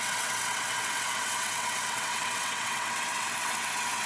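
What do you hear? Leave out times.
Massey Ferguson 9895 combine harvester at work threshing wheat: a loud, steady mechanical whine from the machine's drives over the engine.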